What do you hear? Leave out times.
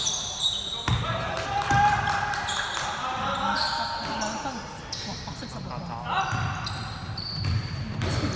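Basketball game on a wooden gym floor: the ball bouncing as players dribble, with players' voices calling out across the court, echoing in a large hall.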